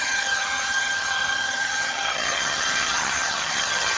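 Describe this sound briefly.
Corded electric leaf blower switched on.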